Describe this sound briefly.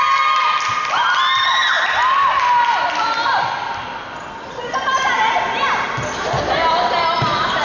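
Basketball bouncing on a hardwood court in a large, echoing sports hall, with players' voices calling out across the court throughout.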